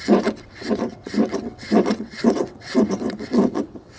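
Antenna coax connector being twisted by hand onto the antenna socket of an SWR meter, a rhythmic rasping of about three strokes a second as the threaded coupling nut is turned.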